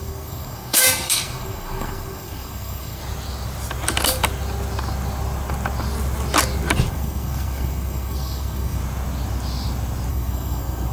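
Edgun R3M .22 PCP air rifle firing twice, each shot a sharp crack followed by a fainter click about a third of a second later. A short run of quieter clicks falls between the two shots.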